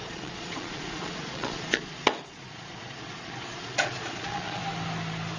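Mango slices sizzling in an aluminium pan while a metal spoon stirs them, with three sharp clacks of the spoon against the pan, the loudest about two seconds in and the last about four seconds in. A low steady hum joins in near the end.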